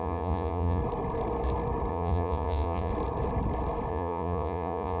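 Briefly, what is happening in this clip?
Wind rushing over a GoPro's microphone and a bicycle's tyres rolling on a paved trail, steady.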